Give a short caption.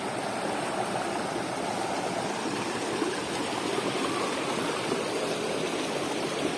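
Shallow rocky mountain stream running over small cascades, a steady, even rush of water close by.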